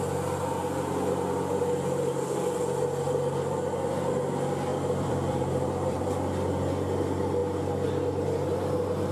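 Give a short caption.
Heavy diesel engines of loaded Hino 500 tractor-trailers labouring up a hill, one truck passing close after another. It is a steady, deep engine drone whose pitch pattern changes as each new truck comes by.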